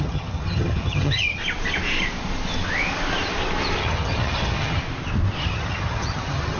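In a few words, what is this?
birds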